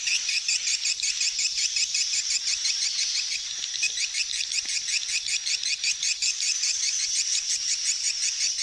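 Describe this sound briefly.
Swallows twittering.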